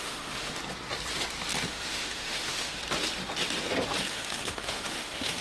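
Water buffalo feeding on a pile of cut leafy grass and branches: irregular rustles and short crackles of foliage as it tears and chews.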